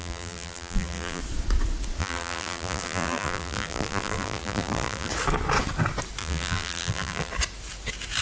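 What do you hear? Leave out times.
Fingernails tapping and scratching on the thick cardboard pages of a small board book close to the microphone, in quick irregular taps.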